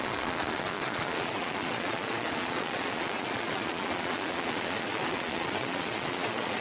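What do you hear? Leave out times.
Steady, even rushing noise of storm water, like heavy surf or downpour, with no rise and fall.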